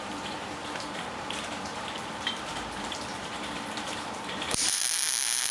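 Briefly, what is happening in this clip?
A steady, even hiss like rain.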